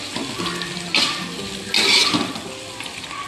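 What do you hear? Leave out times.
Metal spatula scraping and knocking against a wok as chicken in soy-sauce gravy is stirred, about six sharp strokes at uneven intervals. The food keeps sizzling steadily between the strokes.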